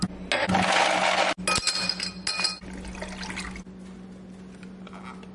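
A drinking glass clinks as it is taken down, then ice clatters into it with a loud rush and ringing clinks, followed by a softer rush of water filling the glass that stops about two-thirds of the way through. A steady low hum runs underneath.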